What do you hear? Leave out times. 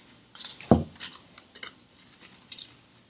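Scissors cutting construction paper in short, faint snips.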